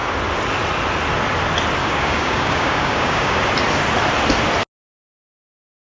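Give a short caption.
Steady rushing of a fast-flowing river.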